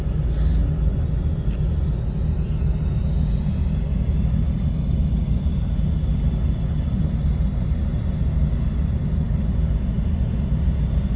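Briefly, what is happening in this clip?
Moving bus heard from inside the cabin: a steady low rumble of engine and road noise.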